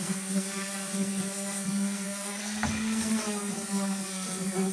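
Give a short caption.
Electric random orbital sander running while sanding the bare wooden seat of a barstool, a steady hum whose pitch dips and recovers several times as the sander is pushed across the wood.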